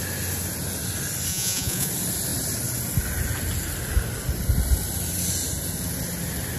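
Soft wash wand spraying a soapy mix onto concrete: a steady hiss of spray over a low steady hum, with a few short low thumps about two and a half to four and a half seconds in.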